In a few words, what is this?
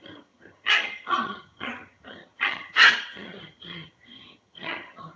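dog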